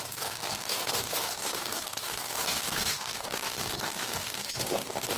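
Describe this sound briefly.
A strip of small plastic bags of square diamond painting drills crinkling as it is handled, a continuous run of quick crackles.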